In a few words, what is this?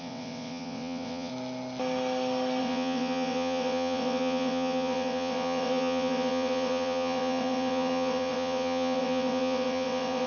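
tuning fork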